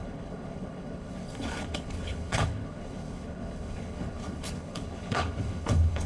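Glossy Panini Prizm trading cards being flipped through by gloved hands: soft sliding and rubbing with a few sharp card snaps, the loudest about two and five seconds in.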